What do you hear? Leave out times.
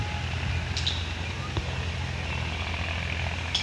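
Small single-cylinder stationary engine running steadily at a well, belted to a water pump, a low even hum. A few faint clicks.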